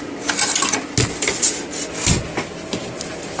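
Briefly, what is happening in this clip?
Irregular clicks, taps and clatter of the metal chassis and screws of a vintage hi-fi tuner being handled and unscrewed with a screwdriver.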